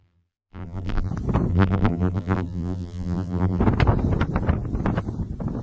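Strong wind buffeting the microphone: a heavy rumble with crackling that starts suddenly about a second in after a brief silence.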